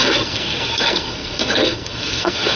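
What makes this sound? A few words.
stirring pan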